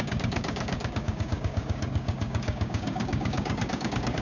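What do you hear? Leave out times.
Vintage Lanz Bulldog tractor's single-cylinder engine running under load while ploughing, a rapid, even beat of exhaust thumps.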